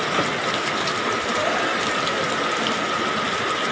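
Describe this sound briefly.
Steady rush of flowing floodwater, with a constant high whine running through it.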